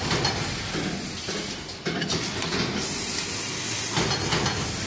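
Card punching machine running, a steady mechanical clatter with repeated clicks over a constant high hiss. The noise drops briefly about two seconds in, then comes back at once.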